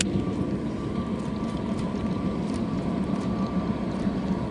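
A boat's motor running with a steady hum and a thin, even whine, with one sharp click about a quarter of a second in.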